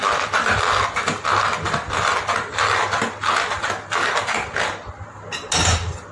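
Hand-cranked stainless steel puran grinder (food mill) grinding soaked sago pearls: its blade scrapes round against the perforated plate in quick repeated strokes. The strokes stop about five seconds in, and a single sharp knock follows.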